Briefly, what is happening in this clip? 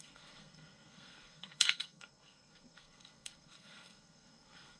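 Small steel timing-cover bolts clinking together in a hand, in a few short rattles with light clicks between.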